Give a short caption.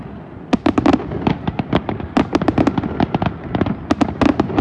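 Fireworks display: a dense, continuous crackle of bursts with repeated deep booms.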